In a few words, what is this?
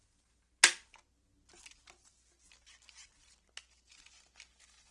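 ring binder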